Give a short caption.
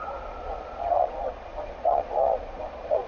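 Roosting barnacle geese calling in a steady chatter of short yapping calls.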